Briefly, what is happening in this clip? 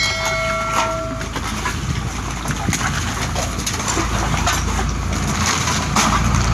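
Plastic sack rustling and crinkling, with scattered clicks and clinks of scrap cans and bottles being handled.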